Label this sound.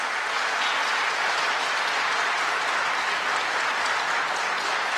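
applause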